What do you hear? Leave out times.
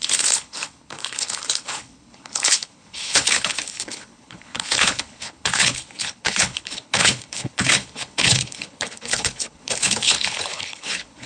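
Hands squeezing, pulling and pressing slime.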